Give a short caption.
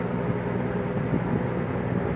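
A fishing vessel's engine running steadily with a low drone, over a continuous wash of noise from the hull moving through broken sea ice, with a few scattered knocks.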